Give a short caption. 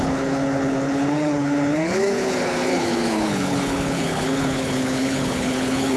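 Two-stroke engine of a 1979 Scorpion Whip TKX snowmobile running under way, its pitch rising and falling several times as the throttle is opened and eased off.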